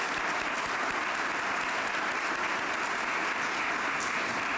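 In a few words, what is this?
applause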